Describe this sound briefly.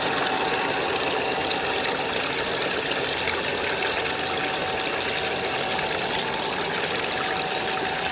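Small garden rock waterfall pouring and trickling steadily into a pond.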